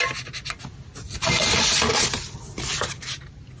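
Hands handling art supplies on a craft table: a sharp click just after the start, then about a second of paper scraping, with a few fainter clicks afterward.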